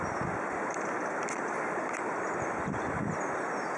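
Steady outdoor hiss with a few faint, sharp clicks about one, one and a half and two seconds in, and soft low bumps a little before the end.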